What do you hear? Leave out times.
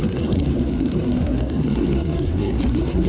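Steady low rumble inside a jet airliner's cabin as it taxis, its engines at low power.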